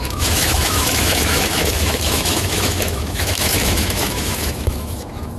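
Dry rustling and crinkling of popcorn plant leaves as a hand pushes in between the stalks and grips one, with a louder rustle a little past halfway and a small click near the end.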